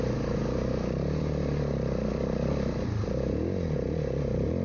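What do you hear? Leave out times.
Single-cylinder four-stroke dirt bike engine running under way, the revs rising and falling with the throttle throughout.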